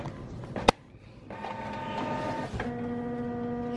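A sharp click about a second in, then a small electric motor whirring with a steady whine, stepping down to a lower pitch partway through.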